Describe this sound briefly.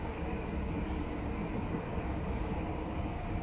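Running noise heard inside a 1977-built Cologne Stadtbahn light-rail car under way: a steady rumble of wheels on rail and the drive, with a few brief hissing touches.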